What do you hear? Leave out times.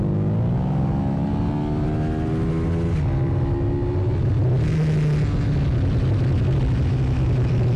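Pit bike's small four-stroke single-cylinder engine at racing speed, heard close up from the bike itself.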